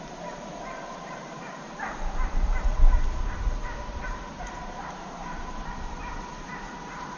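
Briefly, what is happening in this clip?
A pack of hounds baying in the distance on the chase, a run of repeated short calls that swells and fades.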